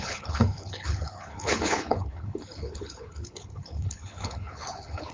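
Eating by hand: fingers mixing soft khichuri on plates and mouths chewing, making scattered small clicks and smacks.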